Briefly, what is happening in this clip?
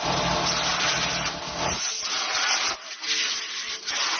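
CNC plasma cutter torch cutting 14-gauge hot-rolled steel sheet.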